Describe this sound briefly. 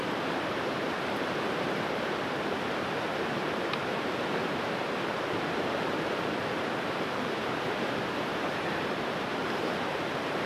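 Creek water rushing, a steady even noise with no change.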